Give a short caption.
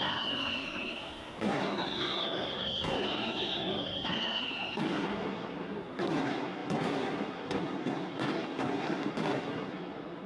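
Aerial fireworks shells bursting one after another with bangs and crackle.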